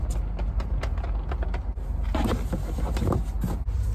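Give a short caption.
Handling noises from cleaning out a car interior: scattered clicks and rustles.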